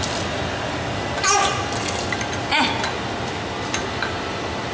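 Two brief, high-pitched vocal sounds about a second and a half apart, over a steady low hum.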